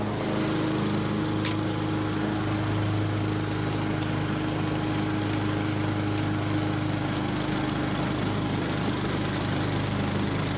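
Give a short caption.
Honda walk-behind lawn mower's single-cylinder four-stroke engine running steadily at a fixed speed as it mows grass and fallen leaves.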